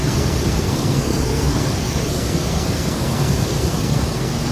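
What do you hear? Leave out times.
Steady road traffic at a city intersection: a continuous rumble of passing vehicles with no breaks.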